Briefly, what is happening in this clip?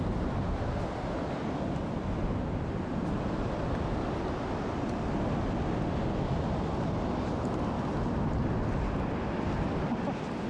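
Ocean surf breaking and washing up over a gravel and pebble beach: a steady rush of waves.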